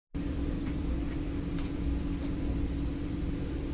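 Running noise inside a moving Vande Bharat Express electric train coach: a steady low rumble with a steady hum over it and a few faint ticks. It cuts in after a moment of silence.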